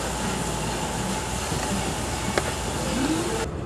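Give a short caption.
Steady kitchen background noise, an even hiss over a low hum.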